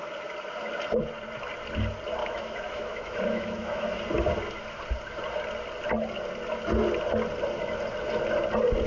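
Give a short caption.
Underwater sound of an underwater rugby game picked up by a submerged camera: a steady hum with bubbling and many irregular dull knocks and bumps from players and scuba divers moving through the water.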